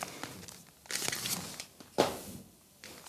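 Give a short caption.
Trading card pack packaging being torn and crinkled open by hand, in several short crackling bursts.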